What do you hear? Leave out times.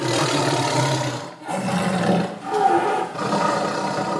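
Lion roaring: a string of deep roars broken by short pauses.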